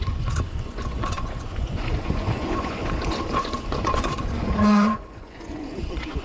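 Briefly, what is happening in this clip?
Mountain bike rolling fast down a dirt singletrack, heard from a helmet-mounted GoPro: a steady rumble of wind on the microphone and tyres on dirt, with the bike clattering over roots and bumps.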